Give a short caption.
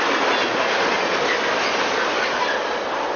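Diesel freight train's air horn sounding.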